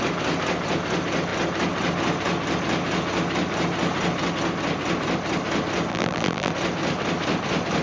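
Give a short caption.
Frame sawmill (log gang saw) running idle, with no log yet in the saw: a steady loud mechanical din with a fast regular beat from the saw frame's strokes.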